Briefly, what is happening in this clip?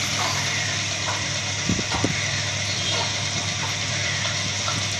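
Steady, unchanging low machine hum, like an engine running at idle.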